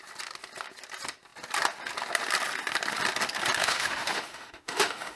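Folded paper instruction manual rustling and crackling as it is handled and unfolded, loudest in the middle, with a sharp crackle near the end.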